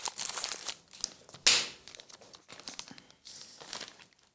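Foil trading-card pack wrapper being torn open and crinkled by hand, a run of crackles with the loudest about one and a half seconds in, tapering off near the end.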